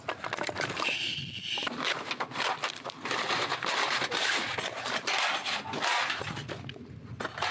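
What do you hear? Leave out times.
Hatchet chopping and splitting firewood into kindling: repeated sharp knocks and cracking wood, with split pieces clattering down. Later, the metal parts of a folding steel fire stand clatter and scrape on gravel as it is set up.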